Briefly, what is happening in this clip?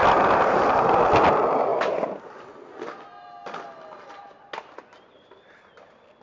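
Skateboard wheels rolling on rough pavement as the board is pushed along, a loud steady rumble with a couple of clicks.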